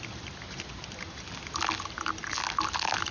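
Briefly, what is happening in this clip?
Brewed coffee draining through a mesh pour-over filter into a titanium mug.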